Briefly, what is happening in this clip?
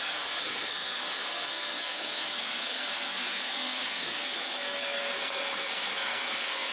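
Schulz Elektro 1400 W wet-and-dry vacuum cleaner switched on.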